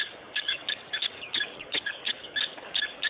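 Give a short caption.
Small birds chirping.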